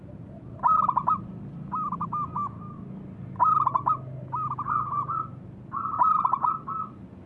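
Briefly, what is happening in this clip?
Zebra dove (perkutut) cooing.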